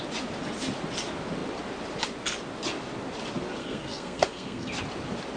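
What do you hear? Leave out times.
Masons' trowels scraping and tapping on stone and mortar as they plaster and lay a tomb's stone base: irregular short clicks and scrapes over a steady hiss.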